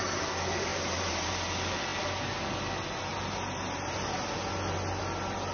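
Steady factory noise of a car body-shop production line with KUKA industrial robots at work: an even hiss over a low hum.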